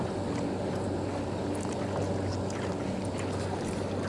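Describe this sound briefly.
Steady low hum with evenly spaced overtones from the boat, typical of a bow-mounted electric trolling motor holding position, with faint scattered ticks over it.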